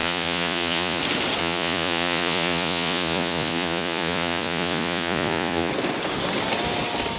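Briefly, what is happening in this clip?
Steady rushing noise of ocean surf.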